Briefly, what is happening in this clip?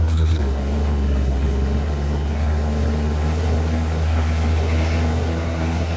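Heavy diesel earthmoving machinery running at work with a steady low drone, its engine note rising and falling several times as it is worked.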